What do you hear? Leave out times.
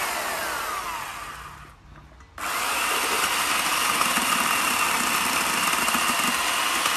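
Chainsaw running steadily with a high whine as it carves the deadwood of a bonsai trunk.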